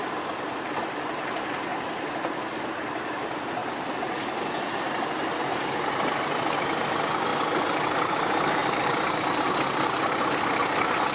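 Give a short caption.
Class 31 diesel-electric locomotive's English Electric V12 engine working hard, heard from the coach coupled behind it, along with the rumble of the train running on the rails.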